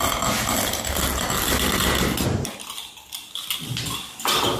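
A wheel pizza cutter rolling through a baked pizza's crisp crust: a dense crackling crunch of many small clicks for the first two and a half seconds, then much quieter, with one short sound about four and a half seconds in.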